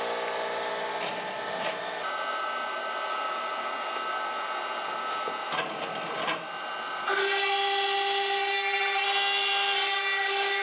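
ShopBot CNC router running, its spindle whining as the bit cuts a wooden board while motors drive the gantry. The pitch of the whine shifts about one and a half seconds in, and again about six and a half seconds in, where the sound gets louder.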